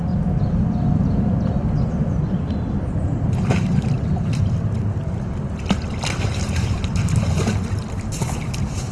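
A hooked carp splashing repeatedly at the surface close to the bank as it is played on a float rod, the splashes starting about three and a half seconds in. A steady low rumble of wind on the microphone runs underneath.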